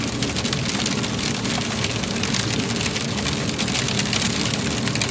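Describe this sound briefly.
Steady rain pattering on an asphalt-shingle roof and metal gutter, a dense hiss of many small drop ticks.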